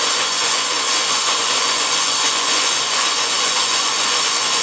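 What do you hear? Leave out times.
Converted table saw with a 10-inch Oshlun metal-cutting blade running at about 1300 RPM, dry-cutting through 7/8-inch steel plate: a steady cutting noise with a held tone.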